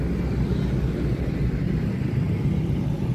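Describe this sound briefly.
Steady low rumble of a moving vehicle and the surrounding city traffic of cars and motor scooters.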